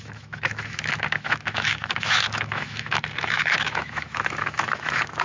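Taped pink paper wrapping being torn open and crumpled off a skateboard deck: a dense, irregular run of paper crinkling and tearing that starts about half a second in.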